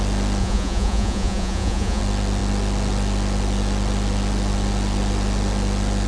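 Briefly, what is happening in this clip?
Steady low electrical hum with hiss, unchanging: the background noise of the microphone and recording setup.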